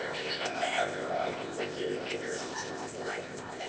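Indistinct chatter of several people in a bowling alley, with a few sharp clicks.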